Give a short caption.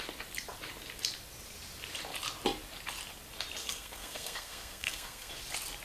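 Close-up eating sounds: a person chewing and smacking a mouthful of rice mashed with egg and potato.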